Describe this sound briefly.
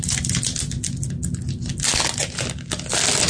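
A foil Pokémon booster pack wrapper being torn open and crinkled.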